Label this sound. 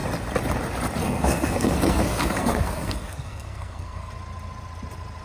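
pickup truck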